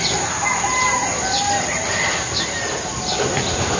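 Birds calling: short, high, falling chirps repeated every half second or so, with a few lower clucking notes, over wind rumbling on the microphone.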